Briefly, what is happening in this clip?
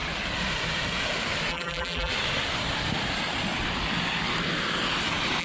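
Waterfall rushing.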